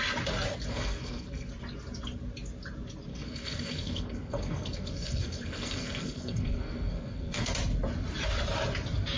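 Spaghetti in sauce being stirred in a pan: wet squelching with a utensil scraping against the pan, and a few sharp clacks of the utensil on the pan just before seven and a half seconds in.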